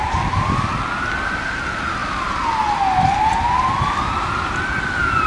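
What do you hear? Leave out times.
Police siren in a slow wail.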